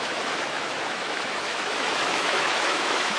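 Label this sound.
river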